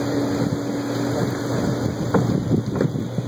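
Wind buffeting the microphone over a steady low hum. From about two seconds in there is a scatter of short clicks and knocks, likely from handling the rod and reel during the fight.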